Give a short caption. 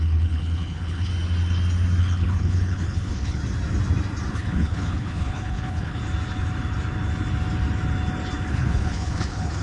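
Freight train of covered hopper cars rolling past with a steady low rumble.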